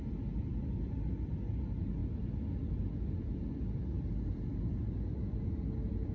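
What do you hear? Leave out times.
Jet airliner's engines heard from inside the passenger cabin during the climb after takeoff: a steady loud rumble with a faint engine whine that slowly falls in pitch.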